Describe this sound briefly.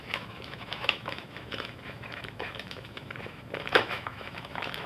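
Small packaging pouches crinkling as they are handled and pulled open, in irregular sharp crackles.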